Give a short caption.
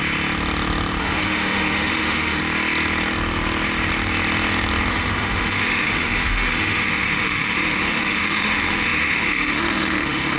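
ATV engine running steadily under throttle while riding across sand.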